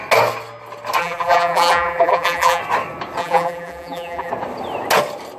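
Clacks and knocks of long needle-nose pliers working a brake shoe return spring on an M923A1 5-ton truck's rear drum brake. There are two sharp loud clacks, one just after the start and one about four and a half seconds in, with lighter clicks between.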